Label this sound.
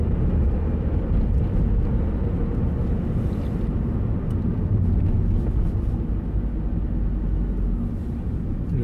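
car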